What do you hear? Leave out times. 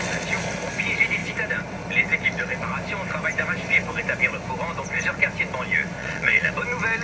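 Indistinct voice sounds, thin and muffled, played through a tablet's speaker and running on and off throughout, over a steady low hum.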